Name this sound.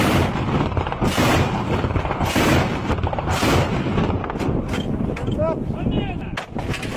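anti-aircraft gun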